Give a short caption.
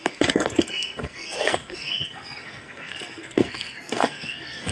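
Footsteps crunching and snapping through dry leaves and twigs on a forest trail, at an irregular walking pace, with small birds chirping throughout.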